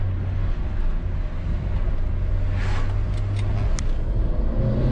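VW Corrado G60's supercharged four-cylinder engine pulling the car along, heard from inside the cabin with road noise. A few light clicks come about halfway through. Near the end the engine begins to rev up as the car accelerates.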